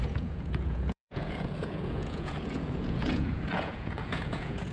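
Mountain bike tyres rolling on skate-park concrete, with sharp knocks and clanks as the bikes ride over ramp edges. The sound cuts out for a moment about a second in.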